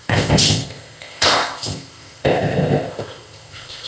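Kitchen handling noises: a sharp knock at the start, then a few short clatters about a second apart, over a faint steady low hum.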